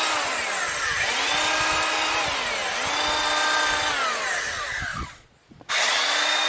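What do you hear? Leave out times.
Corded belt sander running in four separate bursts as it bevels the top edges of wooden fence posts.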